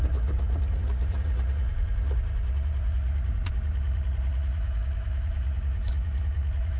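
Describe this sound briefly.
John Deere compact track loader's diesel engine running steadily, heard from inside its cab.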